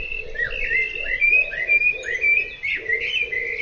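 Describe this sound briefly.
Birdsong: several birds chirping and trilling, including fast runs of rapidly repeated chirps.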